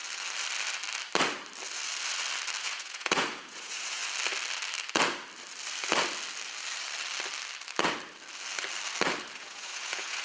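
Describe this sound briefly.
25-shot fireworks cake firing its shells in sequence.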